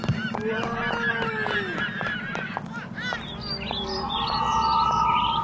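Geese honking: many short rising-and-falling calls overlapping one another, with a steadier held tone over the last second or so.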